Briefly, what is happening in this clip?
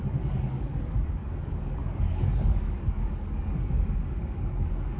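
Steady low road and engine noise of a moving car, heard from inside the cabin.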